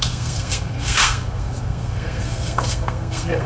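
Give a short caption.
Plastic vacuum cleaner attachments, an extension wand among them, being handled: scattered clicks and knocks over a steady low hum.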